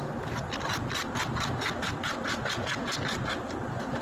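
A knife sawing back and forth through a fruit on a paper bag: a quick run of short scraping strokes, about four or five a second, with the paper rustling under it.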